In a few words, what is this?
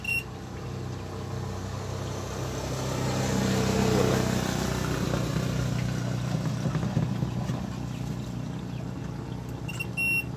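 multimeter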